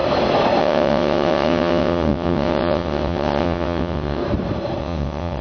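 JR East 183 series electric express train passing along the platform, its wheels and motors running with a steady tone under the rolling noise. The sound eases off near the end as the last cars go by.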